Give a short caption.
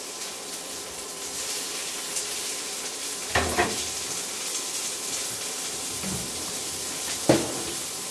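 Merguez sausages and diced onion sizzling steadily in a de Buyer iron frying pan.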